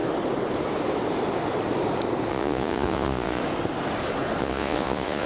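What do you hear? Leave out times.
Steady rush of river water flowing over rocks.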